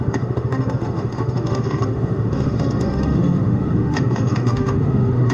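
Steady low machine rumble. Over it come scattered light clicks and knocks as stainless-steel pipes are handled, bunched in the first second, around four seconds in and again near the end.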